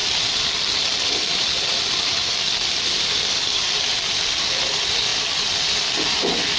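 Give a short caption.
Cubes of white tofu sizzling steadily in hot oil in a non-stick pan, a constant high hiss of frying.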